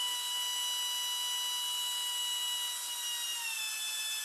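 Air drill running steadily under load, spinning an engine's oil pump through a priming tool to build oil pressure with an empty oil filter: a steady whine over air hiss. Its pitch drops slightly about three and a half seconds in.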